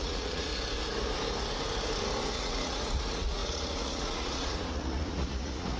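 EN57AKM electric multiple unit pulling out of the station and rolling past, a steady drone of its motors and wheels with a few faint steady tones.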